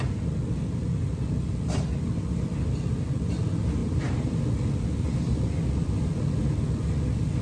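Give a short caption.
Forge furnace fire running steadily under a forced-air blower, a continuous low rumble.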